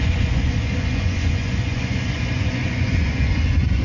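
Steady low rumble with an even high hiss, the background noise of an airport apron around a parked airliner. The hiss drops away near the end.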